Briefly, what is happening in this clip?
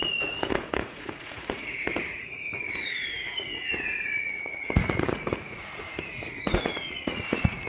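City-wide fireworks: a dense, nonstop barrage of bangs and crackles from firecrackers and aerial shells, some close and loud, others distant.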